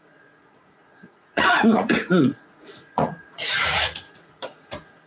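A cough a little under one and a half seconds in. Then a rotary cutter drawn along a ruler, slicing through fabric on a cutting mat in one short rasping stroke, followed by two light clicks.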